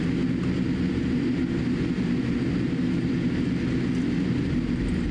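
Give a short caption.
Steady low hum and rumble inside the cabin of a Boeing 787-8 taxiing: its GEnx turbofan engines running at taxi power, with the wheels rolling over the taxiway.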